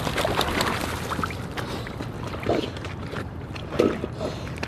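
Water sloshing and splashing with many small ticks and drips. Two short, low-pitched sounds stand out, one near the middle and a louder one about four seconds in.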